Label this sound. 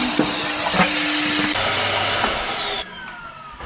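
electric motor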